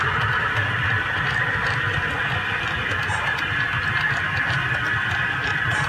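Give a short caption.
Model train tank cars rolling along the track with small ticking from the wheels, over a steady hum from the locomotive's sound decoder as the train pulls away.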